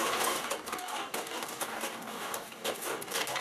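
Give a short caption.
Tabletop rod hockey game in play: a busy, continuous clatter of clicks and knocks from the rods, plastic players and puck.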